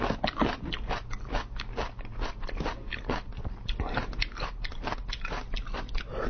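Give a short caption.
Close-miked eating of braised beef marrow bones: continuous wet chewing, biting and mouth clicks, with several louder bites scattered through.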